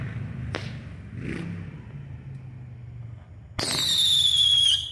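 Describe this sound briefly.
Brothers Fireworks Crazy Aces Roman candle firing.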